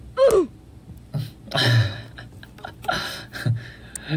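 A stretched rubber band snaps once with a sharp crack about half a second in. A man's short wordless murmurs and breaths follow.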